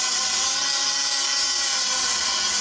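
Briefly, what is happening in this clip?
Milwaukee 12 V cordless 90-degree die grinder with a cutting wheel cutting through steel angle iron. A high motor whine wavers slightly in pitch over the hiss of the wheel grinding the steel.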